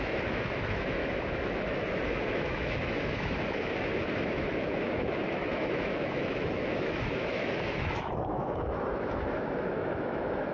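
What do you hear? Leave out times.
Whitewater rushing through an artificial river course, a steady loud hiss, with wind buffeting the microphone.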